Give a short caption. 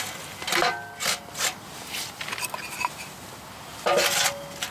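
Split wooden kindling clacking together and knocking against the steel firebox of a Frontier tent stove as it is loaded by hand: a string of sharp wooden clacks, a few with a brief metallic ring.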